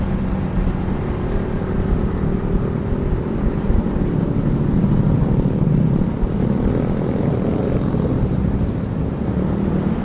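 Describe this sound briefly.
Riding a Yamaha scooter: wind buffets the microphone over a steady rumble of motorcycle engines.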